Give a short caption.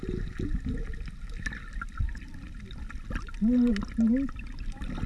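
Muffled underwater sound of churned seawater and bubbles, heard from a camera below the surface as snorkelers swim and kick close by, with a low wash and several sharp knocks.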